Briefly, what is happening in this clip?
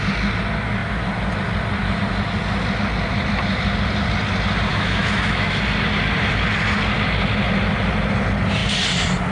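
Diesel locomotive engines running with a steady low drone that grows gradually louder as the train approaches.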